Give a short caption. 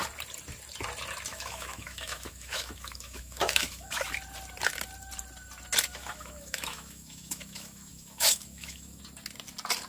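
Water dripping and splashing.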